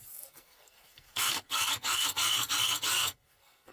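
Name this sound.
hole saw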